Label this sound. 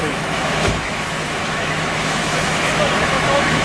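traffic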